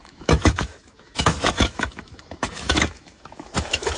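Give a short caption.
Hand digging in a stony trench: a metal digging tool striking and scraping earth and rocks in irregular knocks, with stones being shifted.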